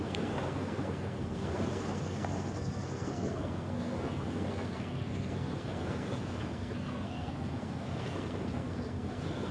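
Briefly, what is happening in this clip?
Small lake waves lapping at the shore, under the steady drone of a distant motorboat engine, with a few faint bird chirps.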